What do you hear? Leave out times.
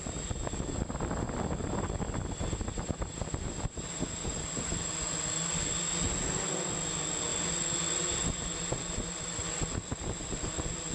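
Octocopter's electric motors and propellers whirring steadily, heard from the camera mounted on its frame, with a thin high whine over it.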